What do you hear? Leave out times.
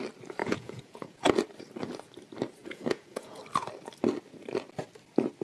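A person biting and chewing a crumbly, dry slab dipped in thick grey paste: soft crunches and sharp crackling clicks in an irregular run of chews.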